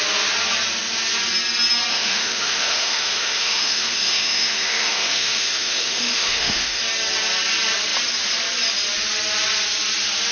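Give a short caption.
Erle-Copter quadcopter's motors and propellers.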